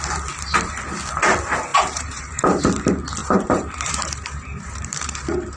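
Handling noise from a covered phone being carried: irregular knocks and rustling, loudest between about one and four seconds in.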